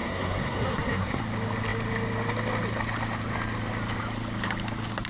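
Radio-controlled model hydroplane's motor running faintly out on the lake, over a steady low hum and light wind noise, with a few sharp clicks near the end.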